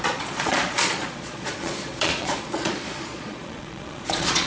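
Cardboard wine-kit box being opened and unpacked by hand: scattered light knocks and scrapes, with a louder rustling scrape near the end.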